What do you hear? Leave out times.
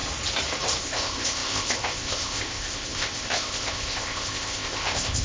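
Rain falling, with many single drop hits clicking on nearby surfaces.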